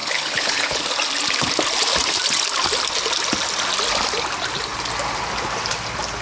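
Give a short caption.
Water trickling and splashing over rocks in a small stream, with a few sharp clicks or knocks scattered through it.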